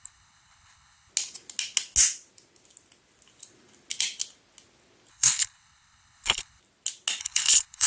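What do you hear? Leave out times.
Small plastic clicks and snaps of a Bakugan toy's hinged parts as it is folded by hand from figure into ball form: an irregular run of light clicks.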